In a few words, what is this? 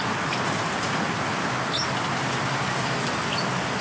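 parrot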